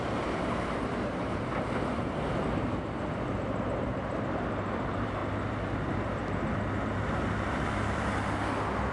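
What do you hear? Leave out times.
Tatra tram running on street track.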